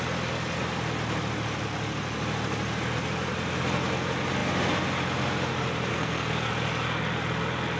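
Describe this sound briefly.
Sonalika DI-50 RX tractor's diesel engine running steadily while the tractor drives, heard from the driver's seat.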